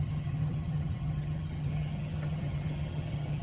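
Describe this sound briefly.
A John Deere tractor's diesel engine running steadily under load while pulling a seed drill, heard from inside the cab as an even low drone with a faint thin whine above it.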